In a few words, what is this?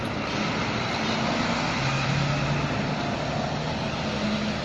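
bus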